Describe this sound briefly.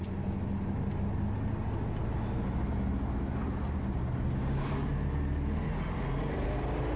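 Late-model 350 cubic-inch V8 with dual exhaust, heard from inside the car's cabin.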